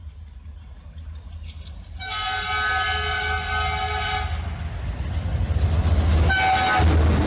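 WDG3A diesel-electric locomotive with its ALCO 16-cylinder engine, running at speed and sounding its air horn: one long blast of about two seconds, then a short blast a couple of seconds later. Under the horn is the engine's low rumble, which grows louder as the locomotive and its coaches come past.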